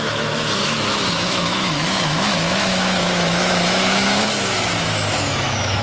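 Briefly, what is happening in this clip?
Diesel Dodge Ram pickup pulling a sled at full throttle.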